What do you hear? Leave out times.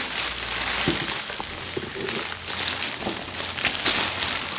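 Clear plastic wrap crinkling and rustling as it is pulled off a new mixer grinder, with a few sharp knocks of the unit being handled.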